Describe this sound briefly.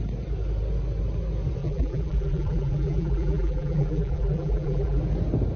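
Automatic car wash machinery running around the car, heard from inside the closed cabin.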